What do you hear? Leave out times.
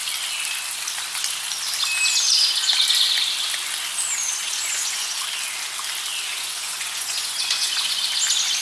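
Songbirds singing: a long series of short, high, down-slurred notes and several buzzy trills. Under them is a faint crackling patter from a pileated woodpecker digging with its bill into loose soil and a rotten buried root.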